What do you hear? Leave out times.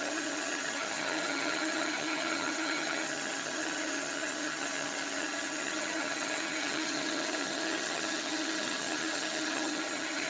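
Bench disc sander running steadily while a piece of amber is ground against its spinning abrasive disc.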